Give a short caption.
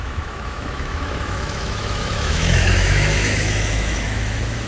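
Car engines running on a street, with a steady low rumble throughout.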